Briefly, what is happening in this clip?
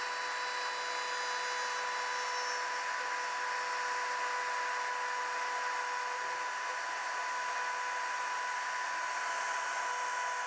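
Black & Decker RTX rotary tool running steadily with a high whine, spinning a length of black 2.85 mm PLA filament pressed along a seam between two PLA prints: friction welding, the heat of the spinning filament melting it into the joint.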